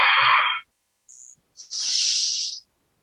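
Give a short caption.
A person breathing slowly and deeply in and out, close to the microphone.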